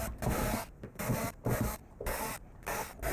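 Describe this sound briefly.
Bosch cordless screwdriver running in short, irregular bursts as it backs the screws out of a metal amplifier cover.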